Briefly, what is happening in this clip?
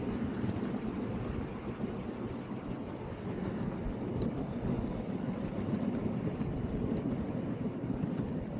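Miniature railway train running along the track, its riding-car wheels giving a steady, dense rattle and clatter on the rails.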